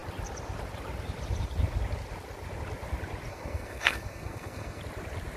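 Outdoor ambience by a shallow rocky stream: wind rumbling on the microphone over a faint, even wash of water, with one short high sound about three and a half seconds in. The sound cuts off abruptly near the end.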